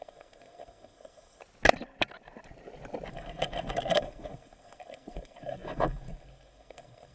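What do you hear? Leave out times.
Underwater noise picked up by a camera on a speargun as the diver swims: scattered sharp clicks and knocks.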